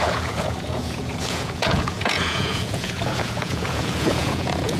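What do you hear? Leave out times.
Sharp knocks against a small fishing boat's hull over a low, steady background of wind and water.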